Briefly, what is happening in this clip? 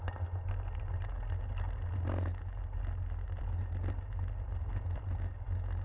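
Wind buffeting a handlebar-mounted GoPro's microphone on a moving bicycle, a loud steady low rumble, with scattered clicks and rattles from the bike and camera mount shaking over the road surface.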